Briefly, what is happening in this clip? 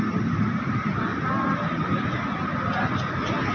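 Busy city road traffic at rush hour: a continuous mix of vehicle engines and tyres.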